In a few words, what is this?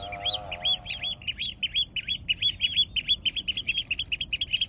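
bird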